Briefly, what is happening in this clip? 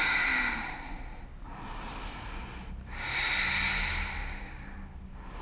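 A woman's slow, deep breathing held in a yoga pose.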